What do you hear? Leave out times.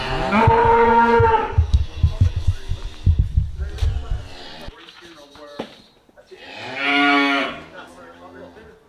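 Cattle mooing.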